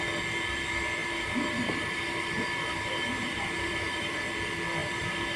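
A steady machine hum made of several fixed tones, unchanging in pitch and level, with a few faint soft scrapes over it.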